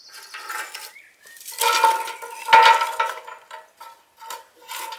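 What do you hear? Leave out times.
Lumps of charcoal clinking and clattering against each other and the steel grill box as they are set around wood kindling. The knocks come in bursts.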